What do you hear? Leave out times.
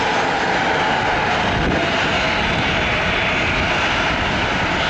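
Airbus A321's twin IAE V2500 turbofans passing low overhead on final approach.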